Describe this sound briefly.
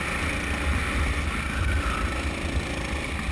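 Honda four-stroke rental go-kart engine running on a lap, its pitch repeatedly rising and falling as the driver accelerates and lifts through the corners. Heavy wind rumble on the microphone runs underneath.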